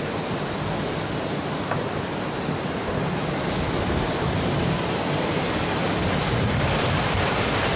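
Water rushing through the sluices of a canal lock's upper gates into the lock chamber as it fills, a steady rush that grows a little louder in the second half.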